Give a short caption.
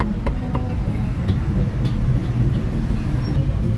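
Cleaver chopping cooked meat on a thick round wooden chopping block, in quick runs of sharp knocks.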